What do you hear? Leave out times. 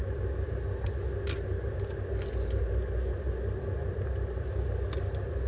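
Steady low rumble and hum with a few faint clicks.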